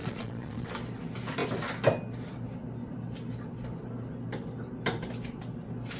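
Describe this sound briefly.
Kitchen handling sounds: scattered clinks and knocks of dishes and utensils.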